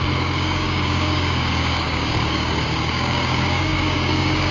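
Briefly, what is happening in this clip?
Massey Ferguson 4WD tractor's diesel engine running steadily under load while pulling a rotary tiller through wet mud.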